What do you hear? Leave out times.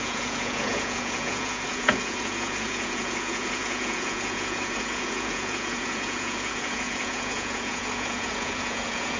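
Bench drill press motor running with a steady hum while finger holes are drilled in a wooden duduk body. Four short sharp knocks are spread through it.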